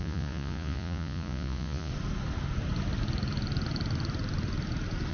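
Road traffic passing close by: cars and motorcycles running past in a steady low rumble.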